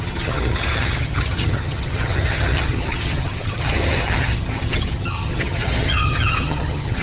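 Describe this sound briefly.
Wind rumbling on the microphone of a handheld camera outdoors.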